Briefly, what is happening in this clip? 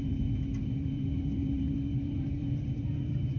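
Steady low drone inside an Airbus A350-900 cabin on the ground, a hum carrying a couple of steady low tones.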